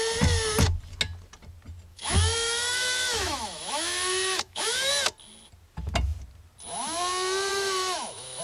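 Cordless drill/driver running screws into a steel console bracket, in several short runs with pauses between. The motor's pitch sags under load and falls away as each screw is cinched down.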